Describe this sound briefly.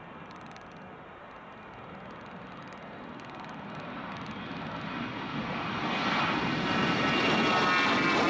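Hawker 750 business jet's twin Honeywell TFE731 turbofans at takeoff power as it departs past.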